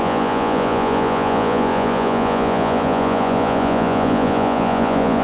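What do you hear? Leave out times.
Home-built gas turbine engine running steadily and loudly: a wide rushing noise with a steady mid-pitched whine through it.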